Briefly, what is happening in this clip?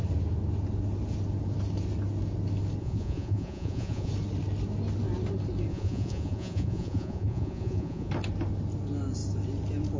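Steady low running hum inside a moving train carriage.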